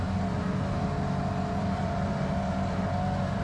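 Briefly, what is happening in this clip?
An engine running steadily under a constant load, with a slightly wavering whine over a deep, even rumble.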